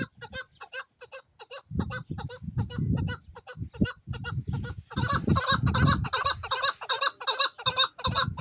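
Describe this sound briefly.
Caged chukar partridge calling: a fast, even run of short repeated chuck notes.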